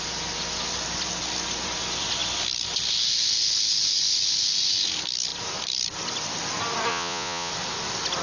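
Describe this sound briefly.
Insect buzzing in an outdoor field recording.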